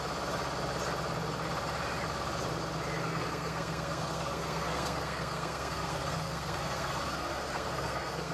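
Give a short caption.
Volvo Penta MD2B two-cylinder marine diesel running steadily at cruising speed, over a constant rush of water and wind.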